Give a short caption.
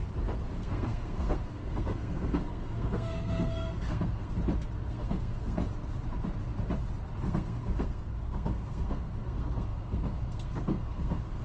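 Diesel railcar running along the line, heard from the driver's cab: a steady engine and running drone with the wheels clattering over the track.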